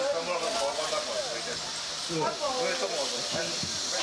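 Voices talking, over a steady high hiss.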